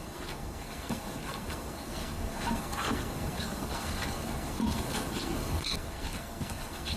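Soft, scattered knocks and rubbing as a gloved hand packs whole radishes, a cloth spice pouch and pears into an earthenware onggi crock.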